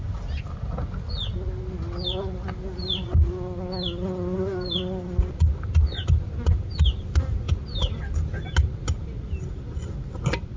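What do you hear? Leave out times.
Sun-dried mud bricks being knocked and set in place.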